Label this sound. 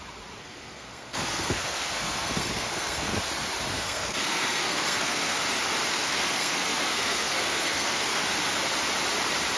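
creek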